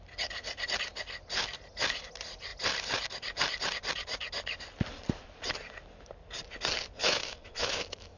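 An uneven run of rasping, scraping strokes, two or three a second.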